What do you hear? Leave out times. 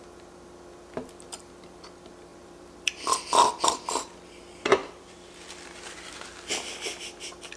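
Eating and table-handling sounds: scattered clicks and clinks of plates and cutlery, rustling of a paper wrapper, and chewing, with a few louder bursts of handling.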